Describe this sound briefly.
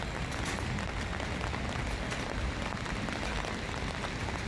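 Light rain falling steadily: an even hiss with scattered single drops ticking sharply throughout.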